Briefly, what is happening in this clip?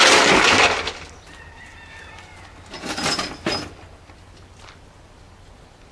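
Gravel rattling and churning inside a rusty steel fuel tank as the tank is shaken hard by hand, scouring rust off its insides.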